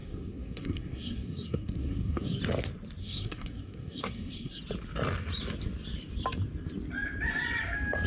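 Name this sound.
rooster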